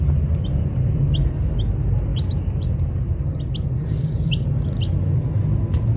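Baby chicks peeping: short, high cheeps, a couple a second and irregular, over a steady low rumble.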